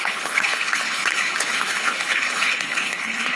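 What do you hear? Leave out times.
Theatre audience applauding, with one person's loud claps close by standing out from the crowd's clapping.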